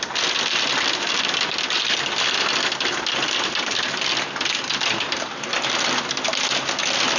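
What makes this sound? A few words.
rain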